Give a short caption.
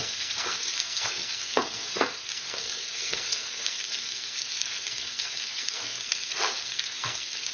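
Head-on prawns frying in olive oil with chopped garlic in a stainless steel skillet: a steady sizzle with a few sharp clicks scattered through it.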